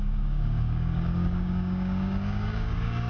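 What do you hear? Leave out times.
Motorcycle engine heard from an onboard camera while riding through a series of bends, the revs rising and falling with the throttle, with steady wind rush over the bike.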